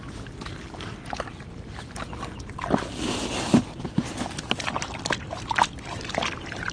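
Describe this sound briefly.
Bare hands digging and scraping through wet mud and grass at a paddy bank.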